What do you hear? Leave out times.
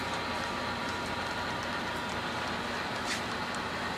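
HO-scale model train cars rolling steadily along the track, a continuous whir with a few sharp clicks from the wheels over the rails.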